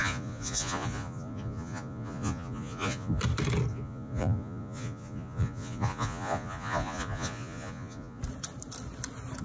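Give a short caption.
Handling of a Moterm A6 Luxe leather ring planner: scattered clicks, taps and rustles from the pebbled leather cover, paper inserts and metal rings.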